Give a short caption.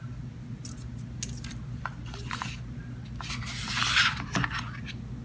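Scattered small clicks and taps of hands handling the cardboard iPhone 12 box and its Lightning cable, over a steady low hum.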